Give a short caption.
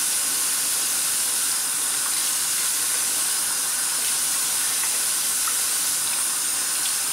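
Bathroom faucet running steadily into a sink, a constant hiss of falling water, while a wet makeup sponge is squeezed and worked under the stream.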